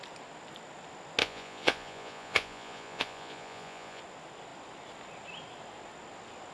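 Steady outdoor insect drone with a thin high whine. Four sharp knocks cut through it, a little over half a second apart, starting a little under one and a half seconds in.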